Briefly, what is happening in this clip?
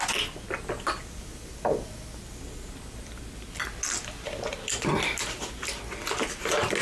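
A person chewing food close to the microphone, with wet mouth clicks and smacks.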